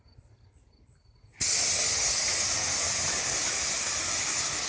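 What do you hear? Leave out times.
Airless paint sprayer with a 313 tip spraying paint: a loud, high hiss from the tip that starts and stops abruptly as the trigger is pulled and released. It sprays in four spells.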